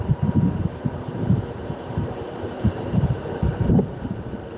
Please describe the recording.
Sound effects > Vehicles
tram passing distant occasional wind
Tram passing by at a distance with occasional wind distorting the recording. Recorded approximately 50 meters away from the tram tracks, using the default device microphone of a Samsung Galaxy S20+. TRAM: ForCity Smart Artic X34
tram, transport, urban